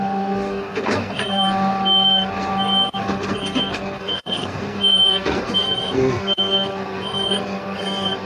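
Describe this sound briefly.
LS compact tractor's diesel engine running steadily while it manoeuvres.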